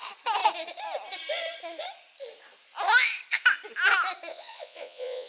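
Seven-month-old baby laughing in short high-pitched bursts, with a louder bout of laughter about two and a half seconds in.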